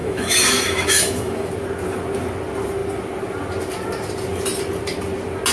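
Metal kitchen utensils clattering against a pan and a steel bowl in two short spells, about half a second in and again near the end, over a steady low hum.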